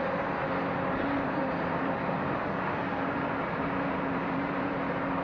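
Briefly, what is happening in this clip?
Cat 349L hydraulic excavator's diesel engine and hydraulics running steadily under load as it digs and loads soil into a dump truck, with a constant hum of tones over the engine noise.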